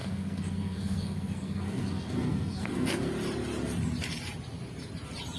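An engine running with a low, steady hum that rises in pitch for a second or so partway through, with a single sharp click about two and a half seconds in.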